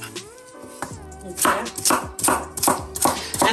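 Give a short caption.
Chef's knife chopping a carrot into rounds on a bamboo cutting board.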